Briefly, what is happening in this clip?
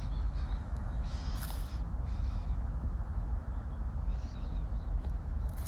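Small birds chirping now and then over a low rumble of wind on the microphone.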